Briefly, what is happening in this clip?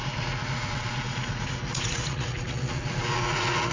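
Live circuit board of a mains-powered cable TV converter sitting in salt water, sizzling with a steady electrical hum as current passes through the water.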